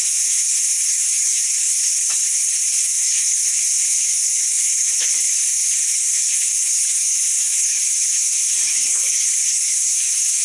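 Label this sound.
pressure cooker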